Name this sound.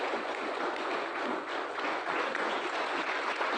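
applause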